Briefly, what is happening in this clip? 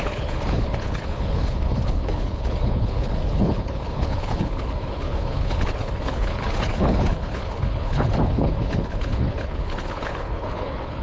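Wind rushing over an action camera's microphone and road-bike tyres rumbling on a rough lane surface, a steady noisy rumble.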